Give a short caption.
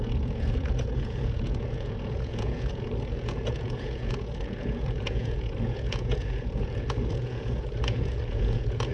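Rolling road noise and wind on the microphone from a bicycle moving along a paved road, with scattered sharp ticks and clicks throughout.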